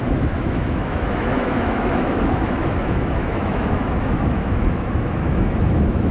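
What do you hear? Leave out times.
Heavy wind buffeting on the microphone over the engine noise of a Delta Boeing 737 landing and rolling out on the runway.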